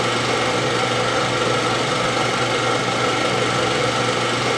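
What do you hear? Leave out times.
Steady mechanical whirring hum at a constant pitch, with no change in speed or level.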